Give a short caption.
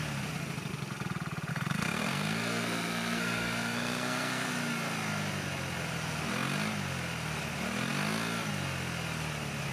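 Piaggio X8 125 scooter's single-cylinder four-stroke engine running through a Tecnigas 4SCOOT aftermarket exhaust.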